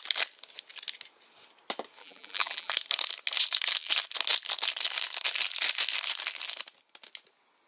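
Thin clear plastic wrapping crinkling and crackling in the hands as a small capsule-toy figure is unwrapped from its bag. There are two spells of crinkling: a short one at the start and a longer one from about one and a half seconds in. The crinkling stops shortly before the end.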